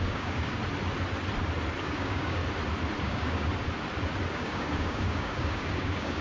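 Steady rushing of flowing water from a roadside stream or channel, an even hiss with no break.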